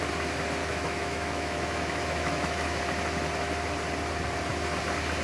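Concrete mixer truck's engine running steadily while it turns the drum and discharges concrete down the chute: a constant low engine hum with a steady whine above it.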